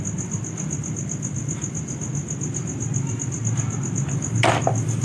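Insects chirping steadily in a fast, even pulse. About three-quarters of the way through comes a sharp clack of a plastic toy animal set down into a plastic basket of toy figures, with a second, softer knock near the end.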